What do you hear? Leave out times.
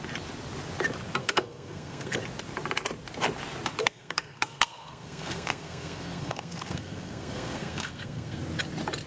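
Metal clicks, clinks and scraping as a tool and gloved hands press down and twist the spring-loaded crossbar of a BMW map-controlled (Kennfeld) thermostat to free it from its aluminium housing.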